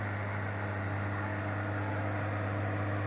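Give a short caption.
Heavy diesel engine of a Caterpillar log skidder running at a steady speed under load as it tows a loaded logging truck uphill on a cable, slowly growing louder as the machine draws nearer.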